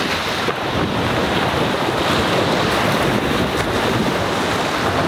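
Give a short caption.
Ocean waves washing onto a sandy shore.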